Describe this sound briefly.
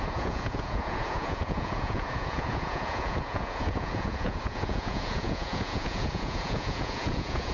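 Steady rumble of a moving vehicle heard from on board, with wind buffeting the microphone.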